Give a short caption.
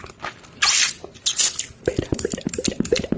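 Close-miked ASMR trigger sounds: dense, rapid clicking and crackling.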